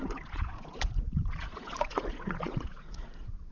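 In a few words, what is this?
kayak paddling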